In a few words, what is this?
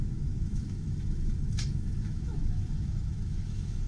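train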